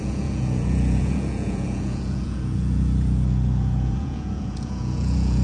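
An engine running, swelling louder three times: about half a second in, around two and a half seconds in, and near the end.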